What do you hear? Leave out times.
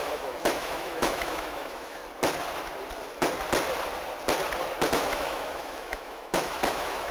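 Kerala temple fireworks (vedikettu).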